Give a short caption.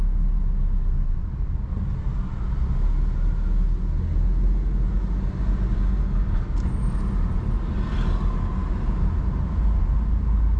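Car driving at town speed: a steady low rumble of engine and tyre road noise.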